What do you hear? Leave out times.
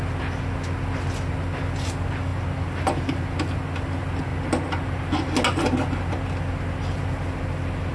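Freightliner Cascadia semi tractor's diesel engine idling steadily, with a handful of short sharp clicks and knocks.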